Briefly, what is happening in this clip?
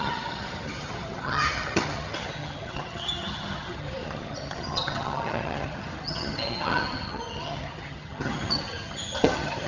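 Table tennis ball clicking off the table and paddles as a point is served and rallied, a few sharp clicks standing out, over a murmur of voices in a large hall.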